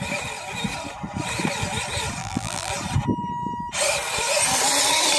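Small RC crawler's electric motor and gearbox whining as it drives, with its tyres crackling over dry dirt clods. The sound drops away for a moment about three seconds in, then comes back louder and grows as the truck nears.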